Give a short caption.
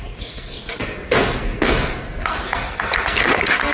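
Soldiers' boots stamping hard on pavement in a parade-ground march.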